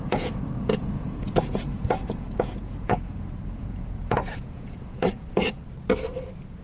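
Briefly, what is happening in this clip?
Kitchen knife chopping tomatoes on a wooden cutting board.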